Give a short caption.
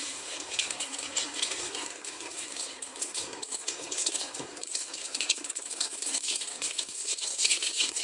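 Cooking oil heating in a steel kadai on a gas burner, crackling and spitting irregularly.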